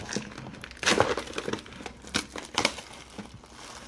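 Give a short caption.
Plastic wrapping on a sealed trading-card box crinkling and crackling as it is handled and pulled off.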